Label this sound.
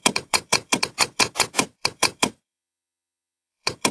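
computer mouse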